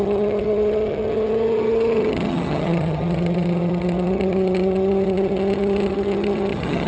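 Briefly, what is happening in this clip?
Subaru's flat-four engine running hard on a race track, with wind rush.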